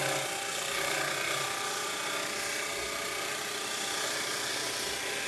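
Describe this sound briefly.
SHMCF3022 wood lathe running, its carriage-mounted cutter shaving a spinning wooden blank into a turned spindle: a steady machine hum under continuous wood-cutting noise.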